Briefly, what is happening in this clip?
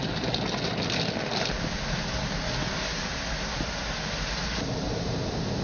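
Automatic car wash heard from inside the car: water jets and spray beat on the windshield and body in a loud, steady rush over a low rumble.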